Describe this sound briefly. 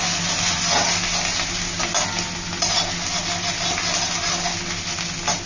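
Chopped green chillies, garlic, ginger and capsicum sizzling in hot oil in a metal kadhai while being stirred with a metal spatula.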